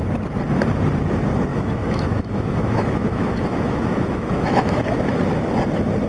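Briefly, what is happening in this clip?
Creek water sloshing and swirling in a plastic gold pan held under the current, as the gravel is washed down to its heavy concentrate.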